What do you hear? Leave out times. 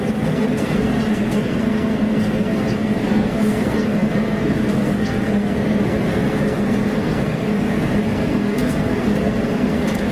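Cabin noise inside an Airbus A350-900 taxiing on the ground: its Rolls-Royce Trent XWB engines turning at low taxi power, heard through the cabin as a steady rumble with an even low drone.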